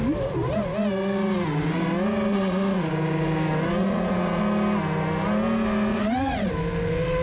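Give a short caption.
GEPRC AX-5 five-inch FPV quadcopter's brushless motors and Dalprop 5040 propellers whining loudly, the pitch constantly swooping up and down as the throttle changes.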